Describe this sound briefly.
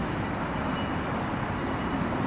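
Steady city traffic noise: a constant rumble of road traffic with a faint low hum.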